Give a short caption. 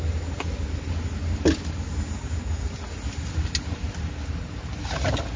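Someone rummaging through gear in the back of a cluttered van.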